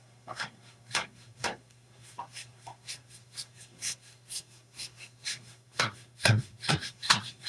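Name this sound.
paintbrush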